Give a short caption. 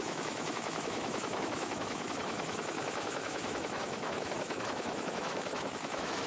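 Two-bladed Huey-type helicopter approaching and setting down close by, its turbine and rotor running loud and steady.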